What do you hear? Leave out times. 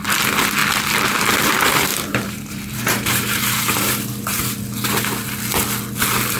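Plastic packaging bags and bubble-wrap pouches crinkling as they are handled and pulled open.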